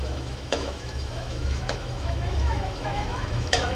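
Sliced onions sizzling in hot oil in a kadhai as they start to turn brown. A metal slotted spatula scrapes and knocks the pan three times as they are stirred.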